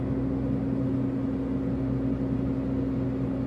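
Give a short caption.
Kobelco SK200 excavator's diesel engine running steadily under hydraulic load as it works the bucket.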